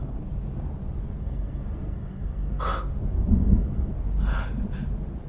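Low, rolling thunder rumble that swells about three and a half seconds in. Three short, sharp sounds come over it: one at the start, one about two and a half seconds in and one near the end.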